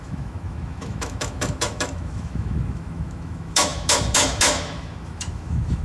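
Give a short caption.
Sharp metal-on-metal taps and clicks from a wrench working the table-rail bolts of a Craftsman radial arm saw while the rail is adjusted.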